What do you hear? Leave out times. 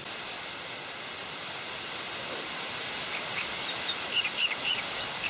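Steady wind hiss over rippling open water.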